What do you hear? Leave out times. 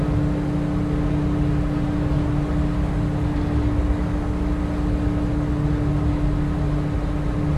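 A boat's outboard motor running at a steady speed, a constant engine tone over a low rumble.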